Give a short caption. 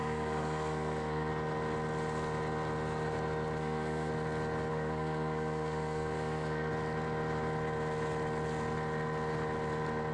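Outboard motor on an inflatable boat running steadily at speed, its pitch stepping slightly a couple of times, with water splashing against the hull.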